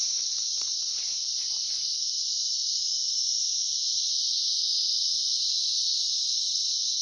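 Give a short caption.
Cicadas singing in chorus: a steady, high-pitched, unbroken buzzing drone, with a few faint clicks underneath.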